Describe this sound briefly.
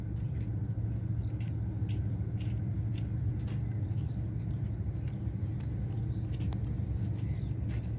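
A large fishing net being paid out over the side of a wooden boat: light splashes, drips and sharp little ticks as the weighted net slides into the water, many times over. A steady low hum runs underneath and is the loudest part.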